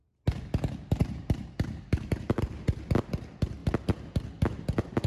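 Fireworks going off in a rapid, irregular string of sharp bangs, about five or six a second, starting suddenly about half a second in.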